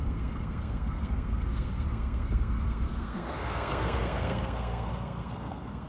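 Pickup truck driving, heard first as a steady low engine and road rumble inside the cab. About three seconds in it changes to the truck passing close by outside: a swell of tyre and engine noise that fades as the truck drives away.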